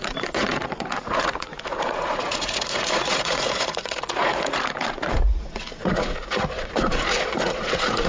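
Small 4 mm and 6 mm Robin Red fishing pellets sprinkled into a bait mix. A dense rattle of many small clicks thins out to scattered clicks about halfway through.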